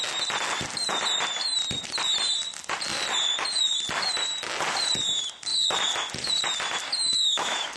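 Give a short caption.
Fireworks going off: a dense, continuous run of pops, bangs and crackles, with short falling whistles repeating over and over.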